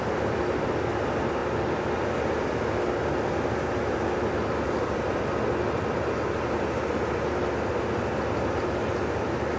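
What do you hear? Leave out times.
Loram rail grinder train at work: a steady, loud machinery noise of its engines and grinding equipment.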